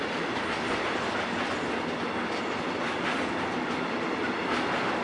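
Intermodal freight wagons rolling slowly past, a steady rumble and hiss of steel wheels on rail with occasional clacks over the rail joints.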